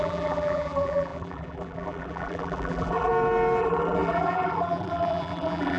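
A man's long, drawn-out yell, slowly falling in pitch, dies away about a second in over the noise of passing street traffic. Then a car horn sounds, held for over a second, twice, the second time with the man yelling again over it.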